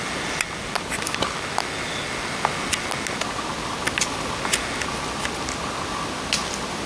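About a dozen light, sharp clicks and taps at irregular intervals over a faint steady hiss, the loudest about half a second in and several bunched together around the middle.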